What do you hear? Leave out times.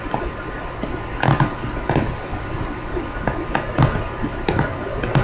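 Irregular clicks and knocks, a dozen or so scattered unevenly and some in short clusters, over a faint steady electrical hum.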